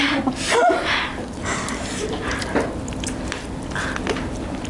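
Close-miked eating sounds: chewing, with hands working through the food, and scattered short clicks and taps.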